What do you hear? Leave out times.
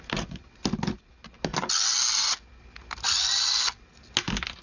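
DeWalt cordless drill running in four short bursts.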